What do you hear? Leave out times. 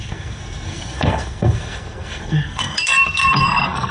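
Metal hand tools clinking and knocking against each other and the car's underside.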